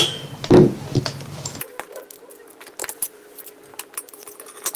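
Disassembled pistol parts being handled on a table: a loud knock about three-quarters of a second in, then a run of light metallic clicks and taps.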